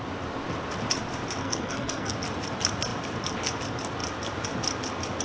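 Cooked rigatoni being shaken in a metal colander over a sink to drain. From about half a second in there is a run of light, irregular clicks and taps, about three or four a second, over a steady low hiss.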